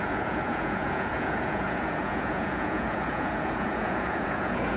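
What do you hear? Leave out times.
Tractor-PTO-driven maize sheller running steadily while cobs are fed in, its drum threshing the cobs and kernels rattling out. Under it, the MTZ-50 tractor's diesel engine runs steadily under load.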